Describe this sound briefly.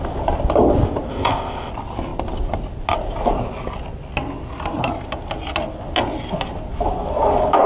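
Irregular mechanical clicks and knocks, a handful of them sharper and louder than the rest.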